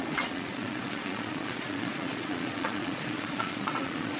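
Vegetables and mushrooms sizzling in a frying pan on a gas stove, a steady hiss with a low hum under it, and a few light clicks of a utensil against the pan.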